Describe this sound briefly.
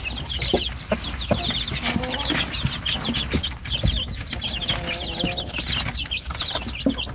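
Korean native chicken chicks peeping with many small high cheeps.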